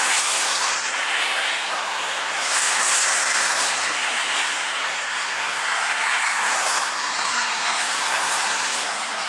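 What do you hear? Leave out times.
Road traffic passing on a wet, slushy road: tyres hissing through slush, swelling and fading several times as lorries and cars go by.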